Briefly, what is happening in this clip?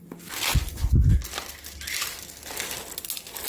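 Cockatiels chirping in the background while steel food bowls clink and scrape on a tile counter.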